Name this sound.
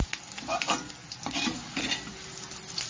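frying food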